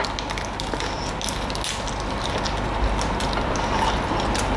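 Close-miked chewing of crispy bánh xèo (Vietnamese crêpe) wrapped in fresh lettuce and herbs: many small crunches and crackles.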